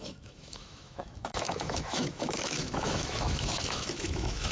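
Rotten wood being scraped and prised out of a wooden boat's old beam shelf with a hand tool: a dense run of crackling, splintering scrapes that starts about one and a half seconds in. A low rumble joins in past the halfway point.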